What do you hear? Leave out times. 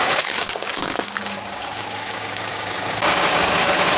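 Plastic toys cracking and snapping under a rolling car tyre: about five separate bursts of crunching and breaking, with a car engine running steadily between them and abrupt cuts from one crush to the next.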